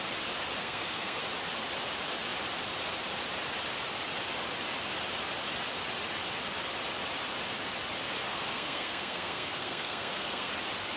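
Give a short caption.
Waterfall pouring down a rock face: a steady, unbroken rush of falling water.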